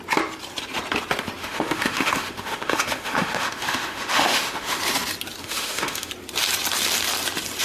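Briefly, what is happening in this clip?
A small cardboard gift box is handled and opened by hand.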